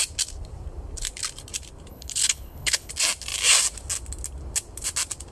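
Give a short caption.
Adhesive tape being pulled off the roll and wound around a wooden crossbar to lash it to the shelter poles, in many short raspy pulls that come in clusters.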